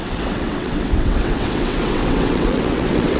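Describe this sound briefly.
Rough surf breaking on a sandy beach: a continuous rush of breaking waves and foam that swells and eases.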